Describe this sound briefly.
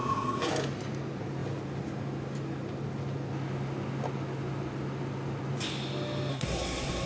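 TIG welding arc running steadily with a low, even hum.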